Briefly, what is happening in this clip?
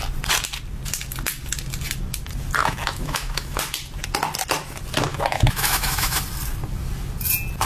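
Small clear plastic snack bags crinkling and rustling as they are opened and handled, mixed with light clicks and taps of a plastic spoon and dry treats against plastic tubs.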